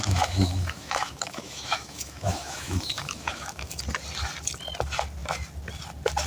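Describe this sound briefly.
Hands kneading a damp homemade groundbait dough of seedy chicken feed, polenta and flour: faint, irregular crunching with scattered small clicks.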